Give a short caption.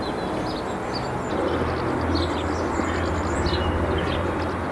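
Birds chirping over a steady low rumble outdoors.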